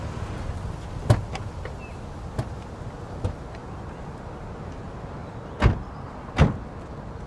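Doors of a Toyota sedan: a few small latch clicks as the doors are opened, then two doors slammed shut, the second about three-quarters of a second after the first.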